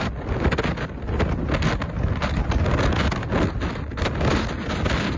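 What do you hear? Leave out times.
Storm-force wind buffeting the microphone in heavy, irregular gusts, over rough water splashing and breaking against a seawall and shingle.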